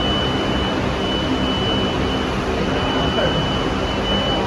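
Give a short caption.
Steady workshop machinery hum with a thin, steady high whine.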